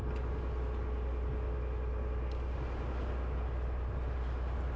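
Motor engine running steadily: a loud low drone with a constant whine above it.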